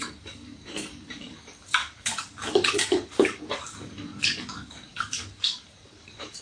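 Eating sounds: wet chewing and slurping, with scattered light clicks of metal chopsticks and a spoon against bowls and a metal tray.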